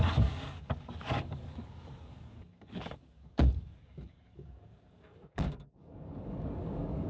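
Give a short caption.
Long wooden boards being loaded into the back of a hatchback: several knocks and a scraping slide as they go in over the rear seats.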